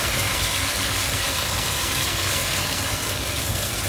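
Curry sizzling steadily in a kadai over a gas burner, a constant hiss with a low hum underneath.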